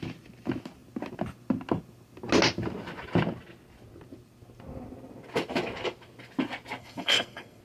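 Irregular clicks, knocks and light clatter of objects being handled and moved, with a louder knock about two seconds in and another near the end, over a faint steady low hum.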